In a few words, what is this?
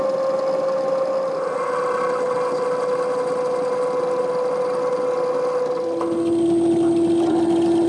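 metal lathe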